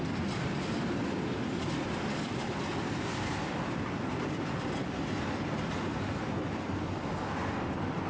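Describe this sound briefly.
Double-stack container freight cars rolling slowly past: a steady rumble with wheels clicking over the rail joints.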